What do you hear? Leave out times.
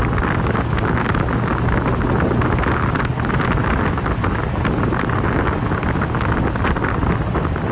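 V8 TVR sports car driving with its roof off: wind buffets the microphone over the steady running of the V8 engine and road noise.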